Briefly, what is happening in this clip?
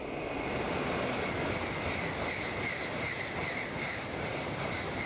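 Tokaido Shinkansen bullet train passing at high speed close by, just after coming out of a tunnel.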